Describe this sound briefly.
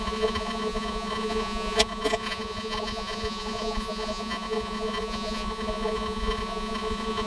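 Hot-air SMD rework station running with its heater and air on: a steady hum over an even rush of blown air, with a few faint ticks.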